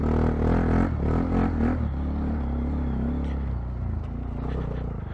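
Honda Monkey 125's single-cylinder four-stroke engine running at low speed on a muddy trail, the engine note shifting in the first couple of seconds, then settling and getting quieter toward the end.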